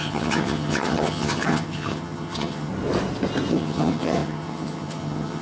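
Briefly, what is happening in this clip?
Handling noise of a phone's accessories and cardboard retail box: a string of light clicks, taps and rustles as the plastic charger and cables are handled and set into the box.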